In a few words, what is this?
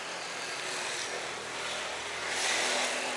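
car engine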